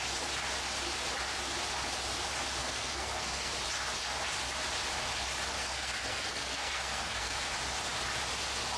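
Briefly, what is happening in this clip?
Waterfall: a steady, even rush of falling water with no breaks.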